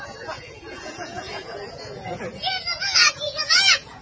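A small child's high-pitched shouting, in loud bursts over the last second and a half, over the low chatter of adult voices in a crowd.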